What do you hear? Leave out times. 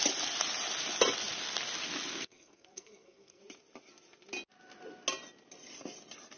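Chopped onion sizzling loudly in hot oil in a metal kadai as it is stirred with a metal spatula.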